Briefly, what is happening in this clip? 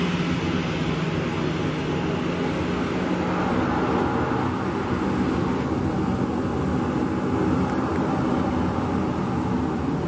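Boeing 737-800's CFM56 jet engines running at taxi power as the airliner taxis: a steady engine noise with a low hum.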